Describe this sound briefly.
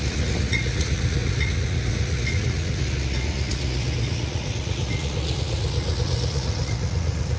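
Diesel freight train passing close by, its locomotive engine and rolling cars giving a heavy low rumble, while the locomotive sounds its air horn in two long blasts.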